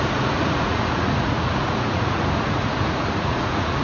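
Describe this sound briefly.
A steady, even hiss of noise that holds unchanged throughout, with no distinct sounds standing out.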